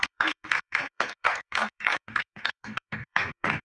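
A few people clapping their hands in applause, about five claps a second, each clap short and sharp with silence between.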